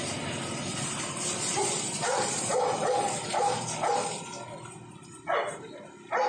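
Water from a hose jet hissing and splashing onto an elephant's hide, then, from about one and a half seconds in, a dog barking in short sharp runs.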